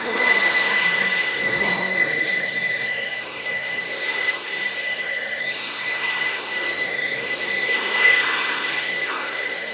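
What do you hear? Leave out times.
Walkera QR Spacewalker micro octocopter flying, its eight small 0720 motors and rotors giving a continuous high whine. The pitch rises and falls and the whine swells louder several times as the throttle changes.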